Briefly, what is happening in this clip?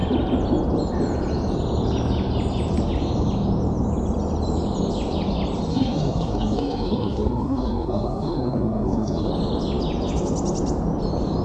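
Many birds chirping and trilling over a steady background hiss of outdoor ambience.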